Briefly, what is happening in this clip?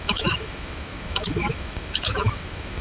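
Computer mouse clicking faintly, six sharp clicks at uneven intervals.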